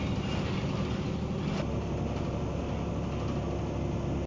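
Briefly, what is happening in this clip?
Inside a moving city bus: a steady drive hum with road and rolling noise filling the cabin.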